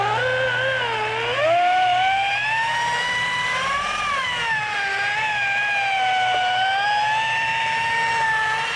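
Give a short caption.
Electric rotary polisher spinning a foam compounding pad against a fiberglass boat hull, cutting the wet-sanded gelcoat with marine compound. Its motor whine wavers up and down in pitch throughout, over a steady low hum.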